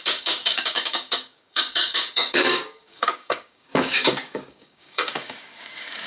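Rapid metal clicking and rattling as the wire whisk is worked off a KitchenAid bowl-lift stand mixer and the stainless steel bowl is lifted off its support arms, with a few more knocks about three and a half seconds in and a quieter steady hiss near the end.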